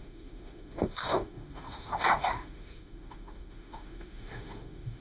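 A sharp knock about a second in, then a few short scrapes and rustles and a faint soft rubbing near the end: a cloth rag being handled and put to a classroom whiteboard.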